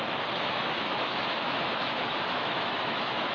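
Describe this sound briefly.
Heavy rain falling steadily on a paved yard, leaves and puddles: a loud, even hiss that does not let up.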